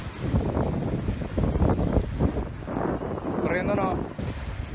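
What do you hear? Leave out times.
Strong wind buffeting a phone microphone, with surf washing against jetty rocks underneath.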